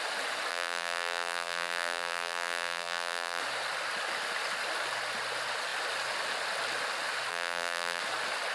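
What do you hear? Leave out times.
Shallow river riffle running over a gravel bar: a steady, even rush of flowing water.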